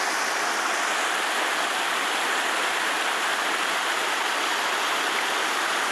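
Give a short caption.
Mountain stream rushing over rocks and small cascades.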